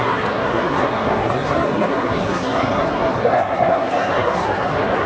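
Continuous crowd hubbub of many indistinct voices in a large hall, with dogs yipping and barking here and there.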